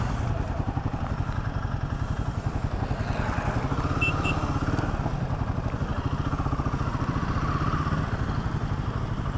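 Royal Enfield Himalayan 450's single-cylinder engine running steadily under way, its firing pulses even.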